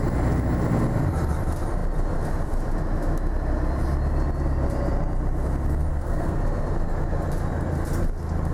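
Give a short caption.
Onboard a city bus in motion: a loud, steady drivetrain hum whose pitch shifts in steps as the bus speeds up and slows, with a faint high whine rising in pitch a few times.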